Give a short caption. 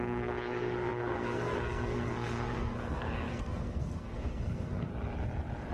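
Kestrel Hawk ultralight's engine and propeller in flight.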